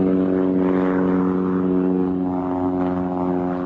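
Propeller-driven light observation plane's piston engine running at a steady pitch overhead, cutting off suddenly at the end.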